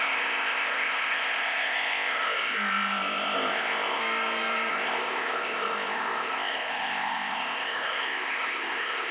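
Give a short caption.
Electric chilli pulverizer (masala grinding machine) switched on.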